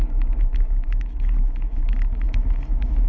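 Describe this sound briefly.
Wind buffeting the microphone of a camera riding along on a moving bicycle: a loud, steady, deep rumble, with tyre hiss on wet pavement and frequent sharp ticks and knocks.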